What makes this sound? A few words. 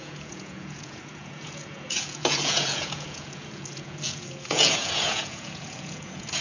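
stirring spoon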